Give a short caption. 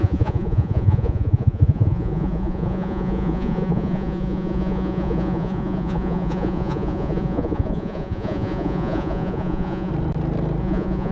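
Small motorcycle engine running under way as it is ridden along a rough dirt track.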